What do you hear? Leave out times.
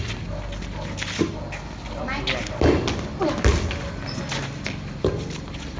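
An inflatable air volleyball being struck by hands during a rally.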